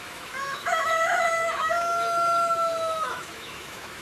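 A rooster crowing once, starting about a second in and lasting about two and a half seconds, dropping off at the end.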